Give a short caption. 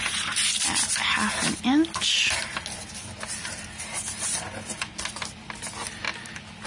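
Kraft paper envelope being handled and slid on a cutting mat, with scattered sharp taps and scrapes from a scoring tool against a plastic scoring board.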